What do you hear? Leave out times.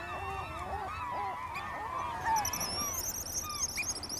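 Glaucous-winged gull colony calling, many overlapping calls at once.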